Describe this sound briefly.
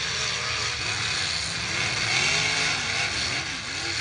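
Engines of several modified demolition derby cars running hard at once, revving up and down in overlapping waves.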